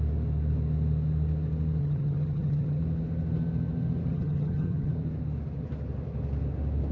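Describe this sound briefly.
Scania DC13 inline-six diesel of a Scania K440 IB coach running under way, heard from inside the cabin as a steady, loud rumble.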